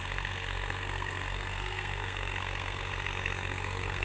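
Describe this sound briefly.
A diesel farm tractor's engine running steadily as it pulls an implement across a tilled field.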